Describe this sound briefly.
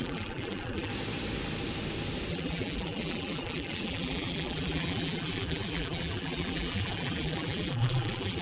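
Steady low rumble and hiss of outdoor background noise.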